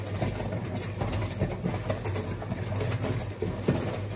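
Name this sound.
washing machine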